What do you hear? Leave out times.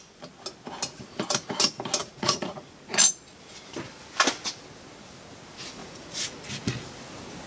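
Metal turbocharger parts being handled and knocked together: the turbine housing, its variable-geometry vane ring and the centre section clicking, clinking and scraping as the housing is fitted on and lifted off again.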